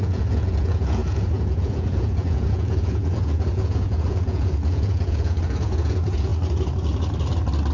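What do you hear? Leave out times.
Dodge Challenger drag car's engine idling, loud and steady, with most of its sound deep in the low end.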